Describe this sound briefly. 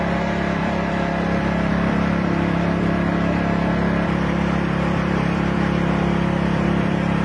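An engine running steadily, an even hum that holds one pitch without revving.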